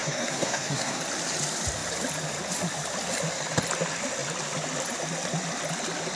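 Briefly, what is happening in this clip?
Steady sound of running river water, with scattered small clicks and taps from hands picking fish out of a wet net.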